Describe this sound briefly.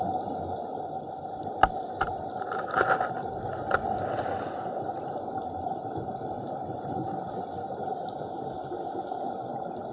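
Underwater ambience on a night scuba dive.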